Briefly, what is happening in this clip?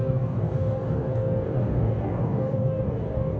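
Car wash dryer blowers running steadily, a loud constant rush of air with a steady hum under it, heard from inside the car's cabin.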